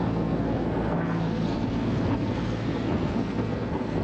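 Catamaran under way: a steady low hum and the rush of water churning in the wake, with wind buffeting the microphone.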